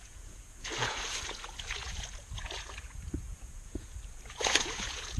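Hooked largemouth bass thrashing and splashing at the water's surface beside a kayak, in two splashy bursts, about a second in and again near the end. Dull low knocks follow near the end.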